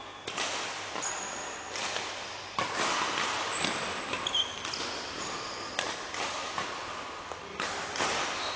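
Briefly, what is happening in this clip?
Badminton court shoes stamping and squeaking on an indoor court floor during a footwork drill.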